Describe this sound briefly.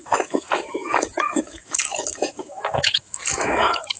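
Close-miked eating sounds: a person chewing mouthfuls of rice with a crispy fried topping, with many sharp, irregular crunches.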